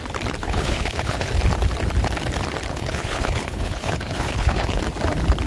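Steady hiss of rain and wind, with wind rumbling on the microphone.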